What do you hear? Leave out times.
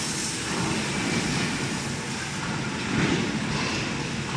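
Automated cable tray welding line running.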